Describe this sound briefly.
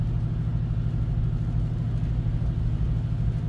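2023 Ram 1500 with an MBRP aftermarket muffler cruising steadily at 55 mph, heard from inside the cab: a steady, even low exhaust rumble.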